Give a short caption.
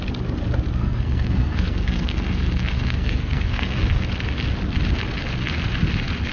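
Strong cold wind buffeting the microphone, a steady low rumble, with irregular crackling on top.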